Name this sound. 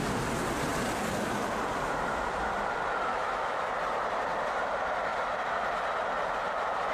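steam train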